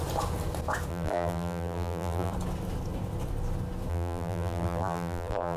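A steel cleaver chops through raw pork belly and knocks on a plastic cutting board: about six short knocks at uneven intervals, with a longer pause between them in the middle.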